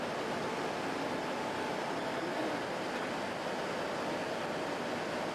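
A steady, loud rushing noise with a faint hum in it.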